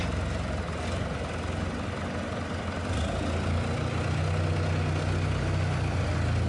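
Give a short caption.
Two diesel tractor engines, a New Holland and an old Ford 5630, running and revving harder as they pull against each other on a chain in a tractor tug-of-war.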